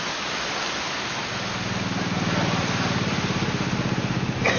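Steady hiss of heavy falling water, like rain. About one and a half seconds in, a low engine starts running steadily underneath it. A short burst of sharper sounds comes near the end.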